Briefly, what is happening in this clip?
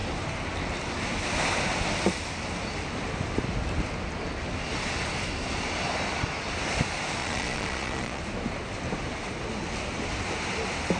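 Steady wind buffeting the microphone over a low rumble from an electric passenger train crossing a steel railway bridge.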